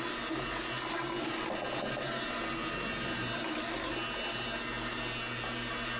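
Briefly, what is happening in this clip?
Kuvings commercial cold-press masticating juicer with its slow auger crushing carrots: an irregular crunching and grinding over the motor's steady hum.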